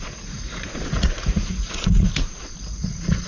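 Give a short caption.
Handling noises from a nylon ground sheet and tent being laid out: scattered knocks and rustles.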